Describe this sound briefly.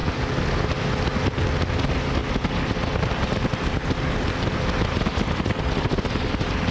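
Bass boat's outboard motor running steadily at cruising speed, its hum overlaid by heavy wind buffeting on the microphone.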